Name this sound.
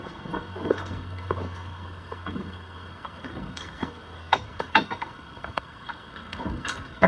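metal handling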